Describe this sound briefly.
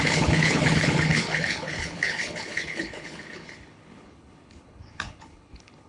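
Domestic sewing machine stitching a seam through a strip of fabric.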